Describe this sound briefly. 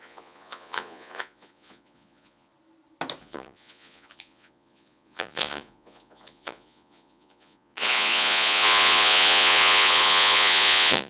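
Jigsaw cutting a curved opening through a wooden board, in two loud runs.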